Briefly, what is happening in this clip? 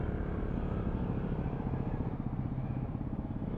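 KTM Duke 200's single-cylinder engine running steadily as the motorcycle pulls away from a standstill and rides through a junction.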